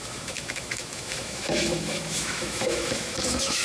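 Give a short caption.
Paper pieces being handled and shifted about on a cutting mat.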